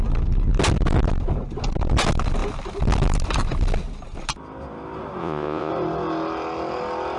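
A car leaving the road onto the rough verge and ploughing into trees: heavy rumbling and buffeting with several sharp crashes of impact over about five seconds. After that a steady pitched tone is held for about two and a half seconds.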